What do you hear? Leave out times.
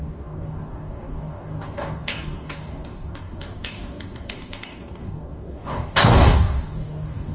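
Unseen knocking and banging.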